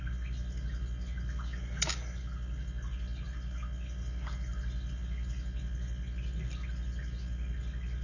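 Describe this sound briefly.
A few faint, sharp clicks of a small metal pick against a brass lock core as its pins and springs are examined.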